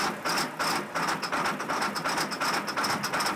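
John Deere tractor's diesel engine running just after a cold start, with a regular pulsing beat of about three pulses a second.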